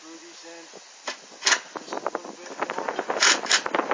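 Cordless impact driver driving a screw through the outer fascia board into the board behind it, running in short bursts with sharp rattling hits about a third of the way in and again near the end.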